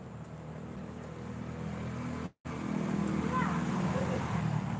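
A motor engine running steadily, getting louder over the first few seconds, with the audio cutting out for an instant about halfway.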